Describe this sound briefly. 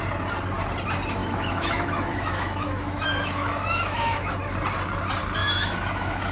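Harzer Roller canaries singing, with short whistled notes and chirps scattered throughout, over a steady low hum.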